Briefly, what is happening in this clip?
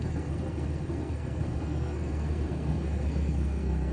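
Running noise of a moving road vehicle heard from on board: a steady low engine and tyre rumble.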